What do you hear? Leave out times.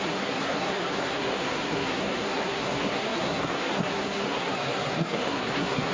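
Steady rushing background noise, even and unbroken, with no speech.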